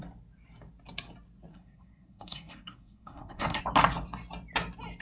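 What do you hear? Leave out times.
Hardcover picture book being opened and its paper pages turned by hand: short rustles and soft knocks in several bursts, quiet overall.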